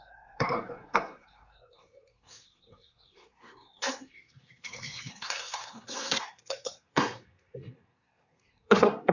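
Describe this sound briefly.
Dishes and plastic cups clinking and knocking in a kitchen sink as they are washed and rinsed.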